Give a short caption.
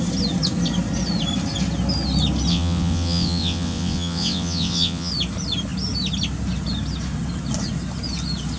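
Young chickens peeping over and over.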